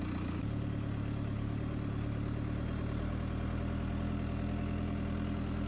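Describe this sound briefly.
New Holland TL90 tractor's diesel engine running steadily as the tractor drives.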